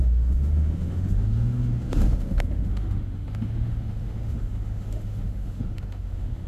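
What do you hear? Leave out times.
Off-road vehicle engine running steadily on a rutted dirt trail.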